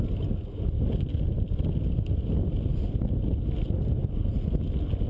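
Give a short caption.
Mountain bike ridden over a rough dirt singletrack: steady wind buffeting on the microphone over the rumble and rattle of tyres and frame on the bumpy trail, with an occasional sharper knock.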